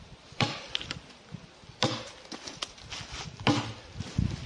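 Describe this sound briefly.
Cold Steel Trail Hawk tomahawk chopping into a fallen log.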